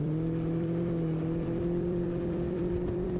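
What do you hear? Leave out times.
Mercury 115 Pro XS outboard motor pushing a small speedboat.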